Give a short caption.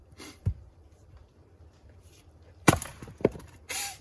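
An axe chopping firewood, its blade striking and splitting pieces off a round.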